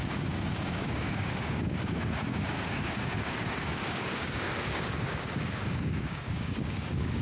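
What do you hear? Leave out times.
Wind buffeting the microphone: a steady rushing noise, heaviest in the low end, with no let-up.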